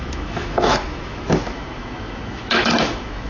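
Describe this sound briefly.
A few separate light knocks and clinks of utensils and dough being handled on a kitchen countertop.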